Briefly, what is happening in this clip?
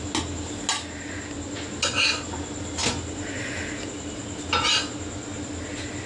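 Steel spatula scraping and clicking against a dosa tawa and a plastic plate as toasted bread slices are lifted off and set down.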